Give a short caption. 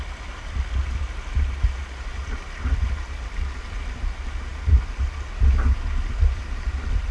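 Wind buffeting the microphone with a low rumble, over a shallow stream running over stones.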